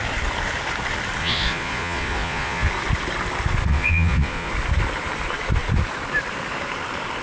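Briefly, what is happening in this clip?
Outdoor ambience: wind buffeting the microphone in irregular low thumps over a steady background hiss.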